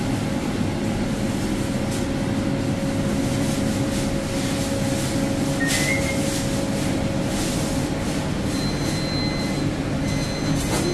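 Steady low rumbling hum of kitchen machinery, with a few light clicks and clinks as meat is pulled apart over a metal tray.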